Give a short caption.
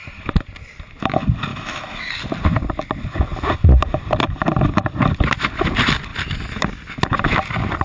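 River water splashing and gurgling around the camera.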